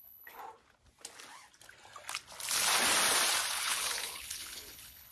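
Ice water splashing as a person sinks into a full inflatable cold-plunge tub, starting suddenly about two and a half seconds in. Water then spills over the tub's rim and pours onto the ground, fading away.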